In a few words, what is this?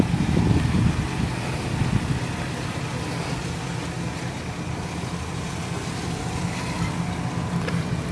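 pickup truck engine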